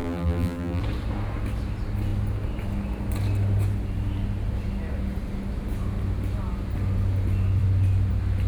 Ciaotou Sugar Refinery, Kaohsiung City - In the Square
In the Square